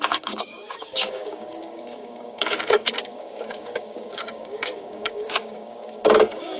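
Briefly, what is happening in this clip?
Bosch cordless screwdriver whirring in short bursts as it backs screws out of an electric scooter hub motor's cover, with screws and metal parts clinking and knocking on a wooden bench. One sharp knock.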